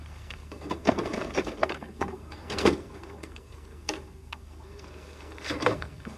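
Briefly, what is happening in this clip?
Scattered small clicks, taps and brief scratchy rustles of objects being handled, over a steady low hum.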